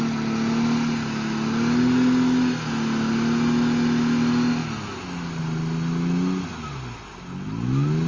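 Toyota FJ Cruiser's 4.0-litre V6 engine working under load as the truck crawls through a muddy water hole. The revs hold steady, climb and drop several times, then rise and fall once more briefly near the end before fading away.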